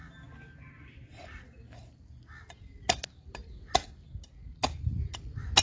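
A large knife chopping through a big common carp's scaled body onto a wooden chopping block: a quiet stretch, then about half a dozen sharp knocks in the second half.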